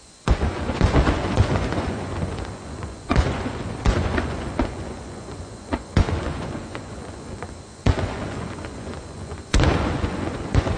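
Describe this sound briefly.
Aerial firework shells bursting.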